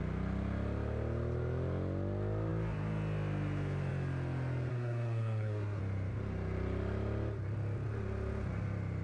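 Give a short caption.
1999 Suzuki SV650S's 645 cc V-twin engine heard from the rider's seat, revving up and dropping back again and again as the bike accelerates, changes gear and slows for a string of bends.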